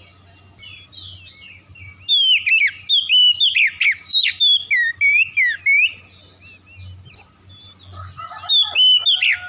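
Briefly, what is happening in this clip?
Oriental magpie-robin (kacer) singing loudly.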